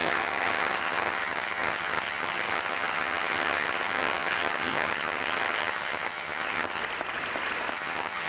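Audience applauding, the clapping starting all at once and going on steadily.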